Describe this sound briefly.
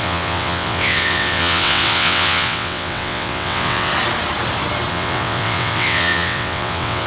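Thermoforming production machinery running.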